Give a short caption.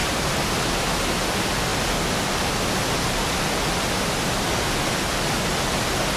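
Jacob Fork creek cascading over boulders in small waterfalls: a steady, unbroken rush of water.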